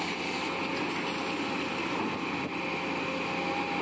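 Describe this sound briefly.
Komatsu PC200 hydraulic excavator's diesel engine running steadily under load, with its hydraulics working the boom and bucket as it digs through rubbish.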